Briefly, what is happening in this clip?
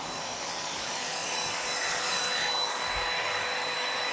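Makita compact router running at speed, its bit cutting along the curved edge of an 18 mm MDF panel: a steady high whine over a hiss, with a dust extractor drawing through the hose on the router.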